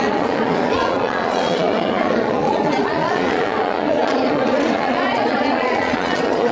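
Steady, overlapping chatter of many voices in a room, with no single voice standing out.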